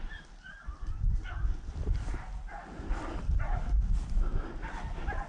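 Rabbit hounds baying in repeated short, wavering calls as they run a rabbit on scent, with a few low thumps.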